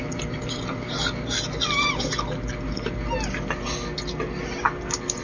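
Newborn Lhasa Apso puppy squeaking, several short high cries that fall in pitch, with soft clicks and rustling between them.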